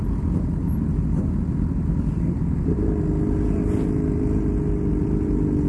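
Sport motorcycles, among them a Suzuki GSX-R and a Yamaha, idling together in a low, continuous rumble. About three seconds in a steadier engine drone joins as a heavy truck passes close by, sinking slightly in pitch.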